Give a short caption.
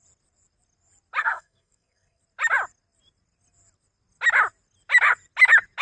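Grey francolin calling: two separate notes.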